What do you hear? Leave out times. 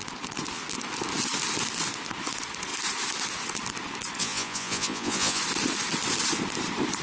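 Small fat-wood and kindling fire crackling, with a dense run of small pops as it takes hold.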